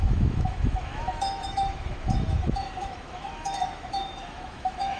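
Many bells on a walking flock of sheep clanking and ringing continuously, with a sheep bleating once or twice. There are a few brief low rumbles in the first few seconds.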